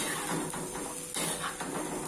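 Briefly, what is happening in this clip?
Ground spice paste frying in oil in a pan, sizzling lightly.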